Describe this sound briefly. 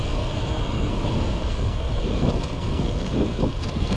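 Wind rushing over a handlebar-mounted GoPro's microphone as a Trek Domane road bike rolls along a lane, with tyre and road noise underneath.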